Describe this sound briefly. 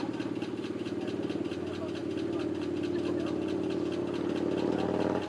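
Pickup truck's engine running under load, growing louder as the throttle is held.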